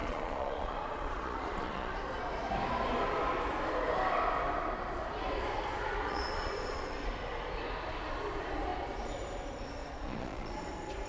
pirmasens, dynamikum, aufgang und foyer unter glasdach
mittags im foyer einer umgebauten ehemaligen schuhfabrik - jetzt science center dynamikum, eine schülergruppe verlässt die ausstellung über einen langen treppenaufgang unter einem grossen glasdach
soundmap d
social ambiences/ listen to the people - in & outdoor nearfield recordings